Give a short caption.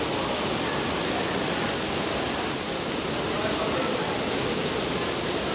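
Dense artificial rain from the Rain Room installation pouring down and splashing onto the floor: a steady, even rush of falling water.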